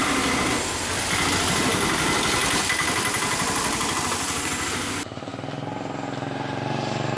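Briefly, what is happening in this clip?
Crickets chirp steadily with a few scattered clicks.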